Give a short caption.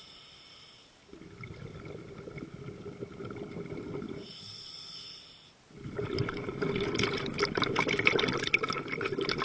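A scuba diver breathing through a regulator underwater.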